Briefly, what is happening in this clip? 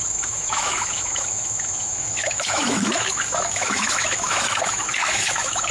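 Irregular splashing and sloshing of shallow muddy water as hands grope and grab for fish, with water trickling throughout. A steady high-pitched whine runs under it the whole time.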